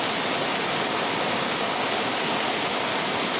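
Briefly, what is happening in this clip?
Curtis Falls waterfall pouring steadily: an even, unbroken rush of water.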